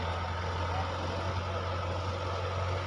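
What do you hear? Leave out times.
Mobile crane's engine running steadily while lifting a heavy load.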